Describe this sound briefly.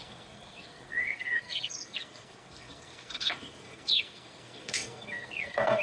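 Small birds chirping with short high calls, and a chicken calling a couple of times, over scattered light clicks.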